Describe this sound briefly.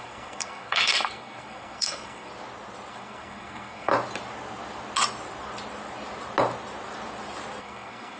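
Metal cutlery clinking against plates and a glass jam jar.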